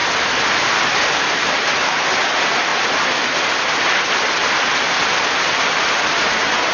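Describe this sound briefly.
Steady rain falling, an even hiss with no separate drops or thunder standing out.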